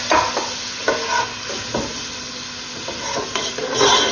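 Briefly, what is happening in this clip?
Onions, garlic and herb sprigs sizzling gently in melted butter as they are stirred with a slotted spoon. Several short knocks and scrapes of the spoon against the pot sound over the steady frying hiss.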